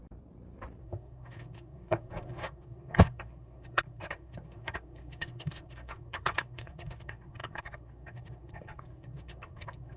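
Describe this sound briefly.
Scattered light clicks and taps of a spring-loaded ice cream scoop and metal spoons on a paper-lined baking tray as cookie dough is portioned and pressed into shape, with a few sharper knocks among them.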